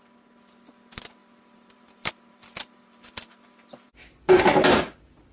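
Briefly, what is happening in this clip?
Kitchen scissors snipping the toes off raw chicken feet.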